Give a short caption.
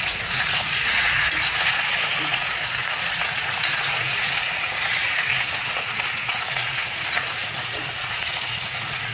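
Stuffed bitter gourds sizzling as they fry in oil in an iron kadhai, with a metal spatula scraping and clicking against the pan as they are turned.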